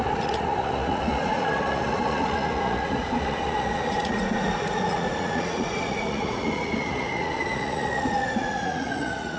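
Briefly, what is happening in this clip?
A train running past, its tones slowly falling in pitch.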